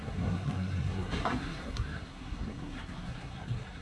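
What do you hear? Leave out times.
Boat sounds offshore: water slapping the hull and wind, with a low steady hum and scattered clicks and knocks as a hooked fish is reeled up to the boat.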